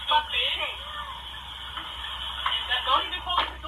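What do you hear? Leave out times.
Voices from a dashcam recording played back through laptop speakers: a woman and others arguing inside a car, sounding thin like a phone, over a steady low hum.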